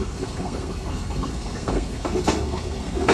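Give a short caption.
Coco husk chips rustling and crackling as they are dropped by the handful into a plastic net pot and pressed down by the fingers, with a few short sharp clicks scattered through.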